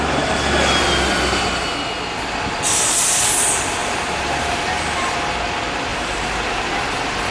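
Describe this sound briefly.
City buses in street traffic.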